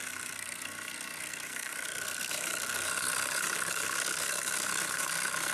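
Small Mamod steam engine running fast, a steady hiss with a high whine running through it, growing louder about two seconds in.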